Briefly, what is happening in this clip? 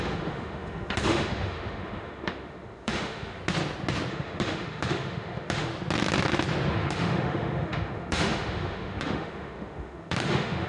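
Daytime aerial fireworks display.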